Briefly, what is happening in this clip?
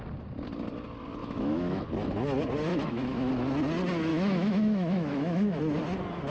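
Yamaha YZ 144 two-stroke motocross bike engine revving up and down under changing throttle, its pitch climbing and falling again and again, with sudden short drops in revs a few times as the throttle is chopped.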